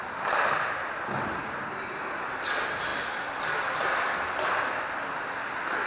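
Ice hockey play in an indoor rink: skates scraping the ice under a steady hiss, and sharp stick-and-puck knocks, the loudest about half a second in and lighter ones around three and four and a half seconds in.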